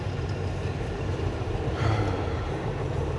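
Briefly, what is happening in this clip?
Cab of a semi-truck while driving: the engine and tires make a steady low rumble.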